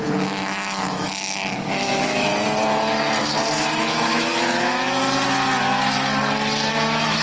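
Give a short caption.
Several race cars running on a circuit, among them a Hayabusa motorcycle-engined race car, their engines revving up and down in pitch as they brake, shift and accelerate past.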